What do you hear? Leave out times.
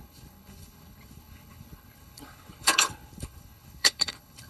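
Metal clinks and scrapes of worn brake pads being worked out of a Honda Civic's disc brake caliper bracket by hand.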